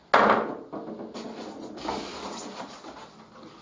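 A hard plastic welding mask set down on a tabletop with a loud knock about a third of a second in. Lighter clicks and a rustle of packaging being handled follow.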